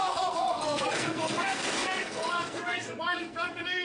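An actor playing Marley's ghost letting out a loud, wavering cry over a dense rattling, hissing noise that fades after about two and a half seconds, in keeping with the ghost shaking its chains. Shorter shouted syllables follow near the end.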